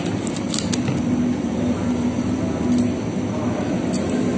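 A few light clicks and taps with soft paper rustling, from a cup rim being pressed into rolled biscuit dough and the cut rounds being lifted off the paper sheet.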